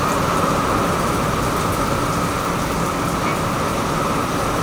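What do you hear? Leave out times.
Steady rain falling on leaves and potted plants: a constant hiss with faint scattered drop ticks.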